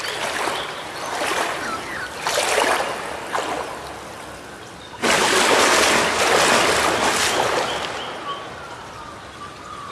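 Water splashing in a cold spring pool as someone moves about in it: a few short splashes, then a sudden, bigger splash about five seconds in that lasts a couple of seconds and dies away.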